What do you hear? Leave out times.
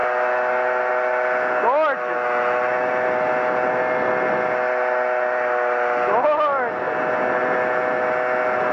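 Honda PA50II Hobbit moped's small two-stroke engine running steadily at road speed, its pitch rising and falling briefly a few times.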